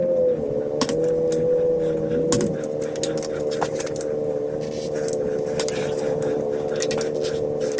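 Irregular metallic ratchet clicks from a wrench on the bolts of an LS 5.3 V8 block during the 45 ft-lb torque pass, over a steady background hum.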